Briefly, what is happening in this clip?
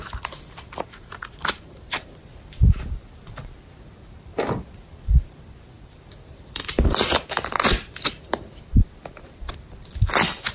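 Hands kneading, squeezing and pulling apart soft modelling clay and slime, giving crackling, tearing sounds.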